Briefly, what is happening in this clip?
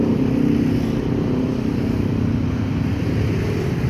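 Diesel-hauled passenger train passing close by, a loud low rumble of the locomotive and coaches running over the rails.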